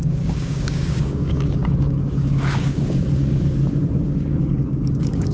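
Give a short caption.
A bass boat's motor humming steadily at a low pitch, with a few faint knocks from handling on the deck.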